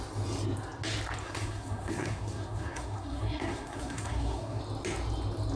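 A spoon stirring soup in a rice cooker's inner pot: faint liquid sloshing with a few light clicks of the spoon against the pot, over a low steady hum.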